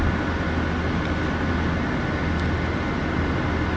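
Steady low mechanical hum under an even wash of noise, unchanging throughout: outdoor urban background sound.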